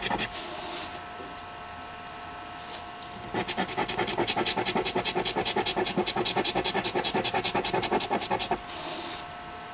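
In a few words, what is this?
scratch ticket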